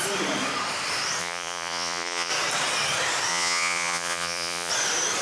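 Several electric RC off-road cars racing together: the high-pitched whine of their motors rises and falls in overlapping glides as they accelerate and brake, over a steady rushing noise.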